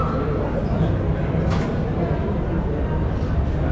Berlin, Kotti, Bodegga di Gelato - Bodegga di Gelato, friday night coffee break
29.05.2009 short coffee break in front of the bodegga, noise of a balcony party on the 1st floor in background.